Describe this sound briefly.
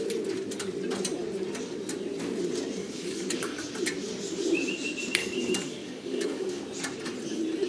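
Buchón Gaditano pouter pigeons cooing, a steady low cooing chorus without a break.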